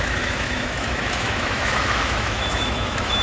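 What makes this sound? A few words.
truck engine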